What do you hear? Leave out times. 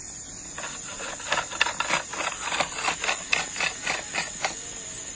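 Steady high-pitched buzz of insects in the grass.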